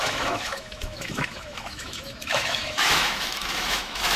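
Water pouring and splashing, a steady rush that gets much louder about three seconds in.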